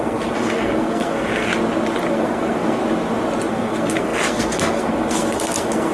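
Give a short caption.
Small eating and drinking noises over a steady room hum: soft clicks and crackles.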